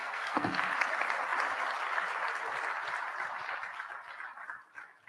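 Audience applauding, a dense patter that builds in the first half-second and dies away near the end.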